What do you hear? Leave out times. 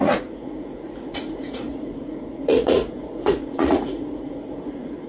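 Metal lid being fetched and set onto a stainless steel stockpot: a few short clanks and knocks.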